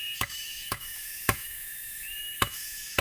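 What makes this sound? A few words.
bamboo chopping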